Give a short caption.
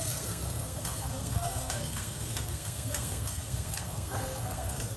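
Chicken fried rice and diced chicken sizzling on a teppanyaki steel griddle while a metal spatula and fork scrape and click against the plate, mixing them together, over a steady low hum.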